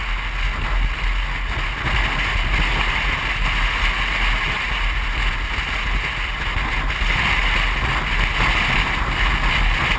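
Steady wind and road noise of a car driving along a highway at speed: a low rumble under a continuous hiss, with no engine note standing out.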